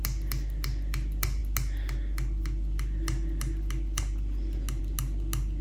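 Plastic Dresden modelling tool pressing texture marks into sugar paste, giving a run of faint, quick clicks, about three or four a second.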